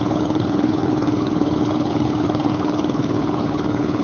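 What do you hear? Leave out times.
An engine running steadily at one unchanging pitch, a constant drone over a wash of surf noise.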